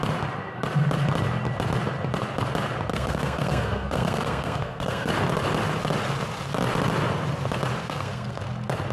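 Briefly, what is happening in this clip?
Consumer aerial fireworks going off in a rapid barrage.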